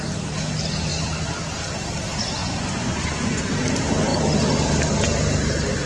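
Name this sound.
vehicle engine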